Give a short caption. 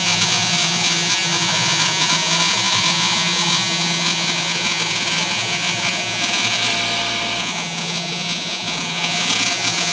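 The power pack driving a hydraulic rock splitter runs steadily as a machine hum made of several tones.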